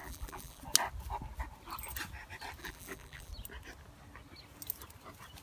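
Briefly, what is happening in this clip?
Two dogs play-fighting on grass: faint panting and scuffling, with many short rustles and snaps scattered through.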